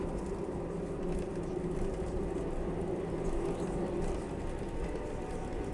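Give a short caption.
Jet airliner cabin noise while taxiing: a steady engine hum over a low rumble from the undercarriage rolling on the taxiway.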